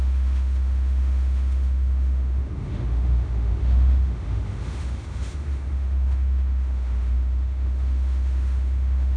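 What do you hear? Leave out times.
Vaporetto water bus under way: a low engine rumble and water rushing past the hull, with wind buffeting the microphone.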